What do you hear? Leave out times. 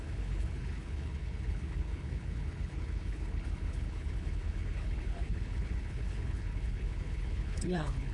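A car idling, heard from inside the cabin: a steady low rumble.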